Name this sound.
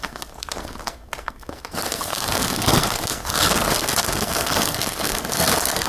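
chip bag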